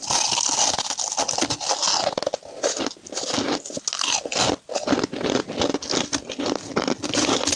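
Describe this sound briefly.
Close-miked crunching of frosty ice being bitten and chewed, a dense, continuous run of crisp crackles.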